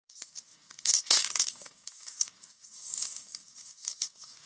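Plastic wrapping on a Miniverse capsule ball being crinkled and peeled off by hand, in irregular crackling rustles that are loudest about a second in.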